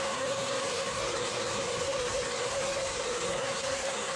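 FPV quadcopter's electric motors and propellers whining steadily in flight, heard from the onboard camera, with a rush of air over the props; the pitch dips and rises slightly as the throttle changes.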